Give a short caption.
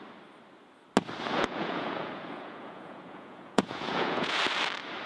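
Category 3 firework battery (Hirt & Co 'Orion') firing aerial shells one at a time.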